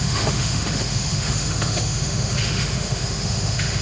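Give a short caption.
Steady low outdoor rumble, with a few short, high chirps scattered through it.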